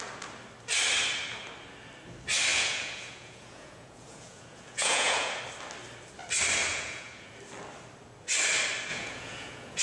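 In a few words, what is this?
breathing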